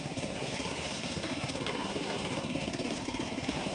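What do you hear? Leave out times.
Small engine of a wheeled, walk-behind brush cutter running steadily under load. Its modified spinning blade cuts weeds and scrapes into the soil, weeding and tilling in one pass.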